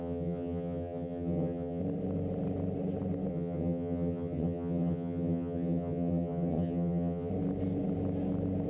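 Fishing boat's engine running steadily under way, a loud low drone with a regular throb.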